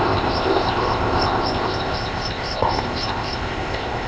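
A single sharp pop of a tennis ball striking the hard court or a racket, a little under three seconds in. Under it a high chirp repeats about three times a second, and a low hum fades out about two seconds in.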